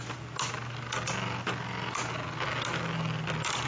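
Two Hasbro Beyblade Burst spinning tops knocking together in the stadium bowl: scattered sharp plastic clicks, turning into a quick run of clattering near the end as they collide.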